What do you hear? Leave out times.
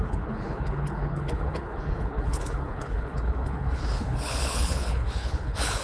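Small clicks and rustles of plastic wiring connectors being handled, over a steady low rumble.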